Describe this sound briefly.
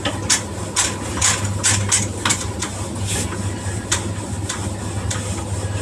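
Whiteboard being wiped clean with a cloth duster.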